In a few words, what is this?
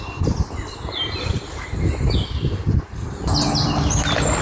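bird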